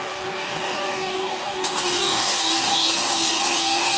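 A power tool running, then cutting into log timber about two seconds in, which adds a loud, even hiss over its steady motor tone.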